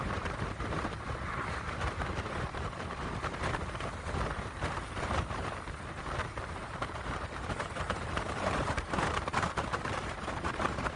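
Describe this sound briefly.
Steady rushing wind and road noise from a car travelling at highway speed, with gusts buffeting the microphone.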